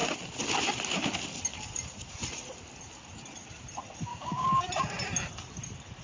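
Flock of backyard hens feeding on scattered treats: scratching and pecking at dry ground, busiest in the first second, with a hen's short call about four and a half seconds in.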